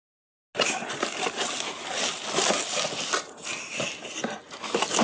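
Plastic bubble wrap crinkling and rustling as it is pulled and unwrapped from around a handheld microphone, with many small sharp crackles. It starts after a moment of silence, about three-quarters of a second in.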